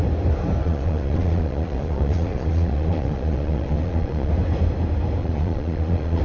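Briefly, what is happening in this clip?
Inside a British Rail Class 142 Pacer diesel railbus on the move: a steady low drone from its underfloor diesel engine, with the rumble and rattle of its wheels on the track.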